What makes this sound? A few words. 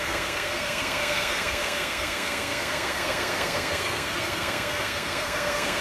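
freight train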